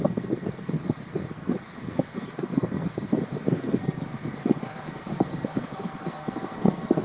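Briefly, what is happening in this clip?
John Deere tractor pulling a 24-row planter at work, its engine and machinery running steadily.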